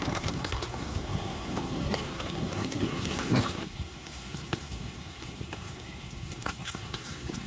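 Wood fire burning in a small mud-built stove, giving faint, scattered crackles and ticks, with one sharper pop just before three and a half seconds in.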